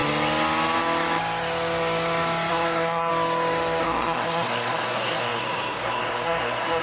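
Stihl brushcutter's two-stroke engine revving up at the start, then running at a steady high speed.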